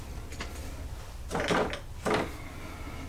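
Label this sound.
paintbrush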